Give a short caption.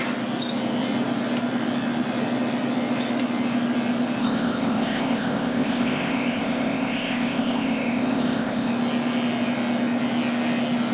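Corded electric dog grooming clippers running with a steady hum, shaving a schnauzer's coat short.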